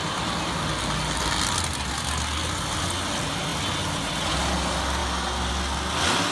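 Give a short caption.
Monster truck engines running loudly, swelling in level now and then as the trucks drive and rev.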